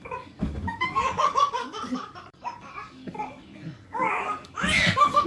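Several people laughing, a baby's laugh among them, in a series of broken bursts; the loudest burst comes near the end.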